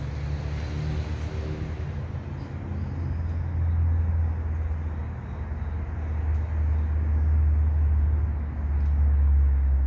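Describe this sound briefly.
Low engine rumble of a motor vehicle nearby.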